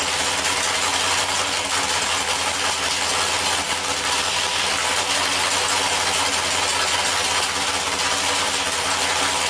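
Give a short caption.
A 496 cubic-inch big-block Chevrolet V8 with a solid roller cam, running steadily at idle on an engine dyno, with no revs.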